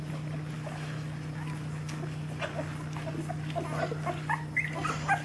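Two-week-old nursing puppies squeaking and whimpering in short high peeps, which come more often in the second half, over a steady low hum.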